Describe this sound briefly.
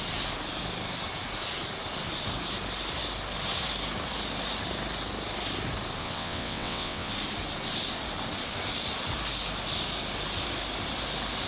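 AgustaWestland AW139 helicopter running on the ground with its five-bladed main rotor turning: the steady sound of its twin Pratt & Whitney PT6C-67C turboshafts and rotor, with a thin high turbine whine over it.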